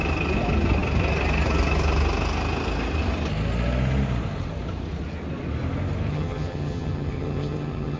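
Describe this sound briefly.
Street traffic with a motor vehicle engine idling close by, a steady low hum with a high whine over it.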